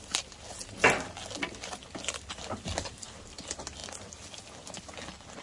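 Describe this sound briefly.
Merino sheep tearing and chewing fresh grass at close range, a continuous run of crisp rips and crunches.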